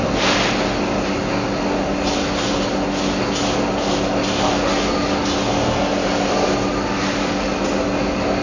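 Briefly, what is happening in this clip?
Steady mechanical rumble with a constant low hum, of the kind heard riding in a vehicle or train.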